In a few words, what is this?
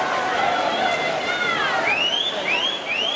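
crowd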